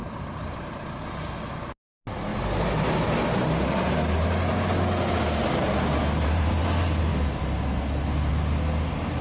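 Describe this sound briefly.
City buses driving by and pulling in to a stop.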